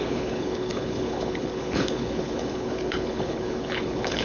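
A person drinking a fizzy drink from an aluminium can: a few soft gulps and swallows, faint over a low steady hum.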